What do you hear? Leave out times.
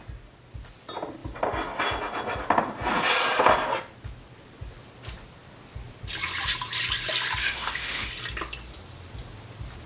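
Liquid poured from a glass measuring cup into an Instant Pot's inner pot over its trivet, in two pours.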